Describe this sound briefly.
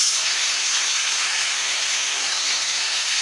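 Electric angle grinder grinding steel bar, with a continuous loud abrasive screech. Its motor whine slides down in pitch a few times as the disc is pressed into the metal.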